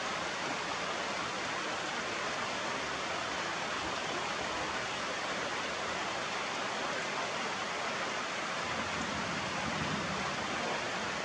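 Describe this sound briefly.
Heavy rain falling steadily on leaves and rocks: an even, continuous hiss, with a few brief low rumbles.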